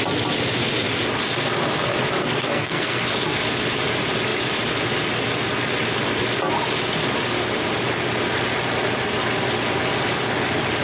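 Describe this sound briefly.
Red wine and demi-glace sauce boiling hard in a frying pan, a steady bubbling sizzle.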